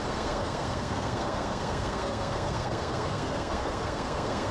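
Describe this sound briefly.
Heavy rain pouring down in a steady, even downpour.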